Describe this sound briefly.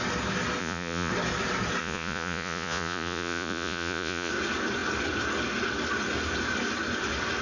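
Motorized drain-cleaning machine running steadily, its cable spinning in a drain line clogged with lint and grease.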